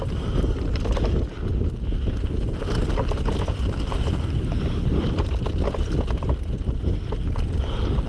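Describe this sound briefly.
Mountain bike descending a rough trail at speed: a dense rumble of wind buffeting the mic and tyres running over the ground, broken by frequent rattles and knocks from the bike.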